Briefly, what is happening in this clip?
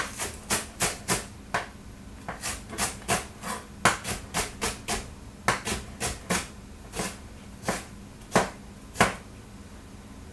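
Knife chopping spring onion on a chopping board.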